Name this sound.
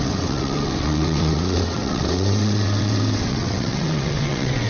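truck engine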